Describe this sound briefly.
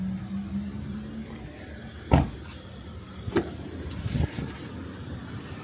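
Toyota Corolla Altis doors being shut and opened.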